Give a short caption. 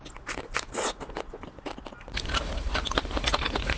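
Eating sounds of frozen ice cream bars being bitten and chewed: a quick run of small crunches and crackles.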